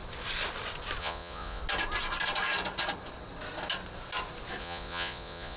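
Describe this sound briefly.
Pellets burning in a wood-and-pellet camping stove, crackling with scattered sharp ticks and clicks, over a faint steady high whine.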